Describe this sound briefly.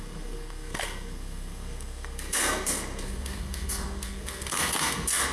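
Airsoft gas-blowback guns firing in a small indoor space: sharp single cracks, several coming as quick pairs, with a short echo after the loudest.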